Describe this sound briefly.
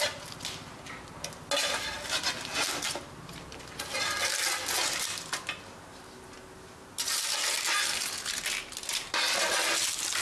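A utensil scraping and clinking against an oven tray in repeated spells with short pauses, working burnt, stuck-on cabbage off the hot tray.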